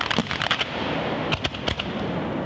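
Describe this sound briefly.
Aerial fireworks display.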